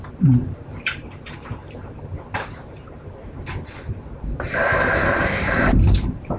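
Kitchen sink tap running briefly near the end, a steady hiss of water lasting about a second and a half that ends with a heavy low thump. Scattered light clicks and knocks come before it.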